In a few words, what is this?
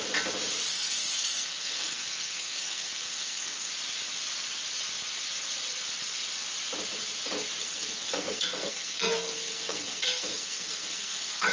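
stirring spoon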